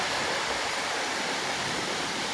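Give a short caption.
Broken surf washing up a pebble beach.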